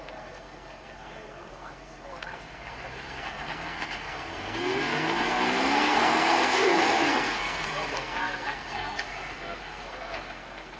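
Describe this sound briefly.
Jeep Wrangler engine running at low revs.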